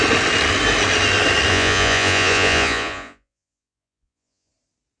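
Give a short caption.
Food processor motor running loud and steady with a high whine as it purees green seasoning.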